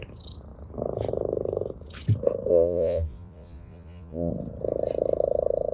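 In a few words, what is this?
cat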